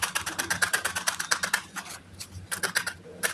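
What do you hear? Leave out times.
A felting needle stabbing wool into a foam pad: fast, repeated crisp pokes in runs with short pauses, as a small wool wing is felted.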